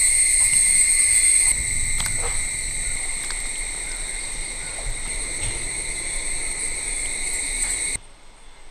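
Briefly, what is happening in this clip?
Insects trilling steadily, a continuous high-pitched buzz, with a few scattered clicks and knocks.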